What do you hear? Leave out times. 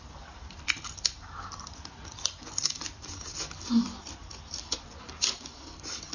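Close-miked biting and chewing of a pan-fried grilled pork sausage: a steady stream of short wet clicks and smacks from the mouth.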